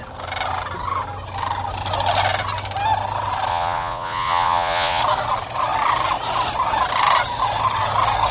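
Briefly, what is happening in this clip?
A large flock of sandhill cranes calling, a dense chorus of many overlapping calls with no pause.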